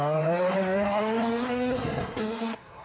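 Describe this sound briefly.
Peugeot 207 S2000 rally car's engine revving hard as the car accelerates away.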